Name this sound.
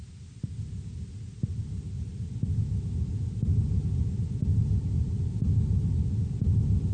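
soundtrack pulse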